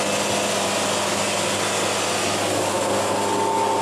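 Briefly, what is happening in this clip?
Portable band sawmill running steadily between cuts: a low engine hum under the even rush of its dust-collection blower.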